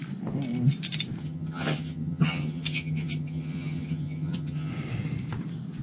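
Small metal hand tools and keys clinking and rattling as they are handled, a string of sharp clicks with one ringing metallic clink about half a second in.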